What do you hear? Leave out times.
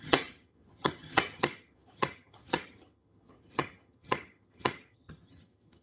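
Knife chopping on a wooden cutting board.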